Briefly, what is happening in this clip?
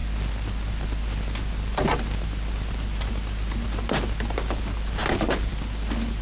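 A few short, faint knocks and clicks from someone moving about and handling things.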